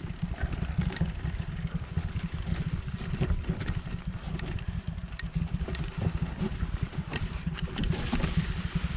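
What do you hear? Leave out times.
Mountain bike riding fast down a dirt forest trail: wind rumbling on the microphone, tyre noise on the dirt, and frequent clicks and knocks as the bike rattles over bumps.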